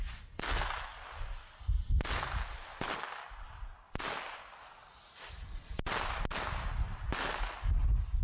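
Bombardos firecracker chain going off on asphalt: about nine sharp bangs at uneven intervals of roughly a second, with a low rumble between them.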